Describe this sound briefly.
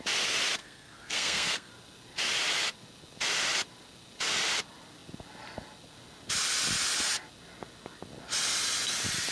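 An airbrush spraying paint in about eight bursts of hiss that start and stop sharply as the trigger is worked.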